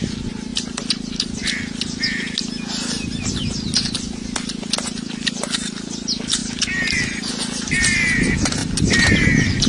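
Eating sounds: a fork clicking and scraping against a metal tray of fried noodles, with chewing, the mouth noise getting louder about seven and a half seconds in.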